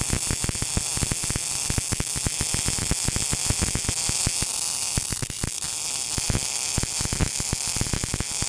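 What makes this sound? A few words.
welding arc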